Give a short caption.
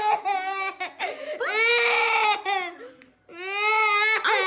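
Toddler crying: a string of long, high wails with short breaks for breath, about four cries in all, the last coming after a brief silence.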